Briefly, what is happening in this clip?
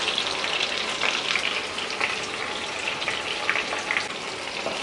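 Sliced bitter gourd rounds deep-frying in hot oil.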